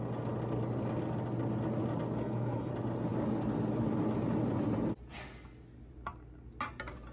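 Drill press running a large bit down through thin sheet metal: a steady grinding over the motor's hum, which cuts off abruptly about four and a half seconds in. A few light knocks follow.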